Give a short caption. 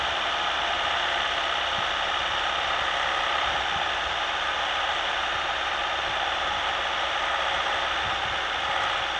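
Steady cabin noise of a Citroën Nemo 1.3 Multijet diesel van cruising at about 85–90 km/h in fifth gear on a wet road: a low engine drone under an even hiss of tyres and wind.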